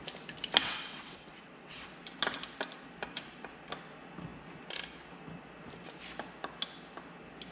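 Ratchet wrench clicking in short, irregular runs as the bolts holding an outboard motor's lower unit on are tightened down, with one sharper clack about a second in.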